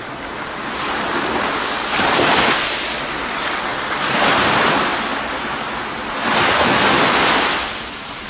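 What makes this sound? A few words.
ocean waves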